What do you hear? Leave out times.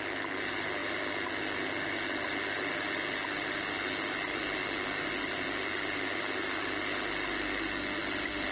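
Steady shortwave static and hiss from a National Panasonic 4-band radio-cassette receiver tuned to 15 MHz, the time-signal frequency, with a thin steady whistle running through the noise.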